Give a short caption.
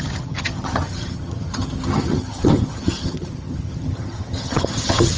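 Pages of a printed paper book being turned by hand: paper rustling and flapping.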